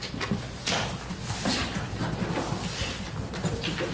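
Papers rustling and small scattered clicks and knocks as sheets are handled on meeting tables, the sharpest click about a second in.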